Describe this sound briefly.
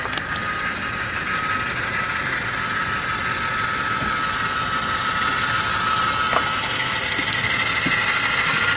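A Soundtraxx Tsunami sound decoder in a Kato AC4400 model locomotive plays a GE FDL-16 diesel prime mover running, through the model's small speaker as the model rolls along the track.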